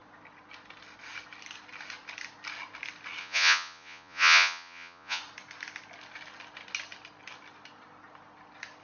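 Plastic gearbox of a clockwork toy tractor being handled and worked apart: small plastic clicks and rattles of its gears and parts, with two louder scraping rattles about three and a half and four and a half seconds in.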